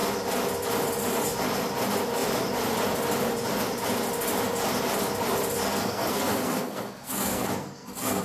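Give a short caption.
RIDGID K-50 sectional drain cleaning machine running, its spinning cable rattling as it is worked through a clogged drain line.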